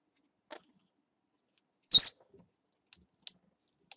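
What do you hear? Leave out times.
Pet parrots, an African grey and a green parrot, making scattered short clicks and brief chirps.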